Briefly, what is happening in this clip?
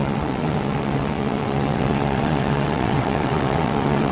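MTR M-Train running into a station and slowing at the platform, heard from inside the car: a steady hum of motors and wheels.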